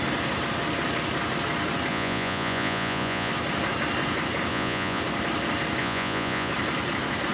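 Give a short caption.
Dump truck's engine idling while its hydraulic dump bed lowers.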